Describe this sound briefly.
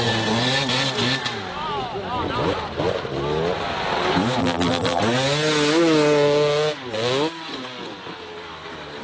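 Dirt bike engines revving hard on a steep hill climb, their pitch surging up and falling back again and again as the riders fight for grip. The sound changes abruptly a few times as different bikes are heard.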